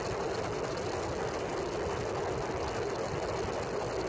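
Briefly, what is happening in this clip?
Boeing Stearman biplane's radial engine running steadily in cruising flight, heard from the open cockpit as an even, unbroken drone mixed with wind rush.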